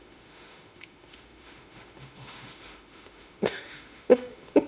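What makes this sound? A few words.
toddler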